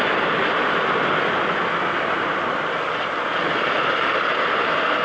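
Steady rushing wind noise on a motorcycle's onboard camera microphone while the bike is riding, with no clear engine note.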